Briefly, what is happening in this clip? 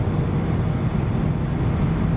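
Steady engine and road noise inside the cabin of a 1979 Lincoln Continental cruising at highway speed, a low, even rumble with a few faint ticks.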